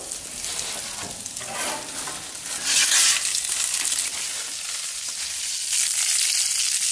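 Crappie and catfish fillets sizzling in their juices in aluminium foil boats fresh off a hot gas grill. The sizzle is louder near the end.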